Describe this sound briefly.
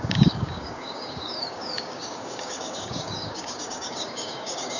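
Small songbirds chirping and twittering.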